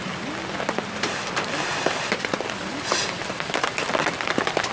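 Charcoal in a small box grill crackling and popping irregularly under shrimp grilling on the wire mesh, with a faint hiss between the pops and a cluster of sharper pops about four seconds in.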